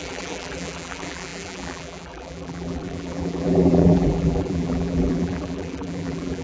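Strong wind rushing through oil palm fronds, swelling to a louder gust about halfway through and then easing back.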